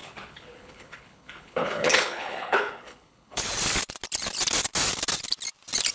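Cordless drill boring a hole through the steel sheet-metal cover of a MIG welder's case: a loud, rough, chattering grind of about two seconds. After a brief break a second run of rough scraping follows.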